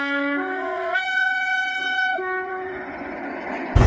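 A train horn sounds long, held notes that step in pitch twice and stop about three seconds in. Near the end there is an abrupt cut to loud outdoor street noise with a low rumble.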